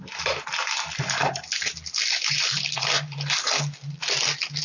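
Wrapper of a trading card pack crinkling and tearing as it is opened by hand: a run of faint, irregular crackles.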